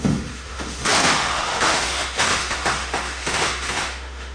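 Thin white plastic protective wrap rustling and crinkling in a run of swishes as it is pulled down off a flat-screen TV; the loudest swish comes about a second in.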